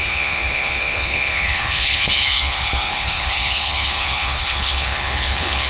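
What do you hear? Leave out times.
Electric toothbrush buzzing steadily, held against a small flower to vibrate its pollen loose for hand-pollination.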